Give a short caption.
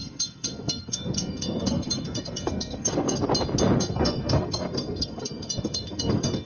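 Level-crossing warning bell ringing with fast, even strokes, signalling an approaching train, over gusting wind buffeting the microphone.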